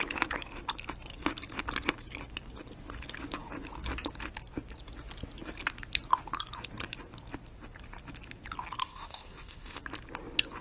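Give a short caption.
Close-miked chewing of raw stingray liver.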